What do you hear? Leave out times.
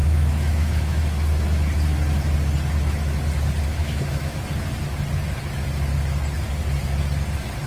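A steady low mechanical hum, like a motor running at a constant speed, with a few faint ticks over it.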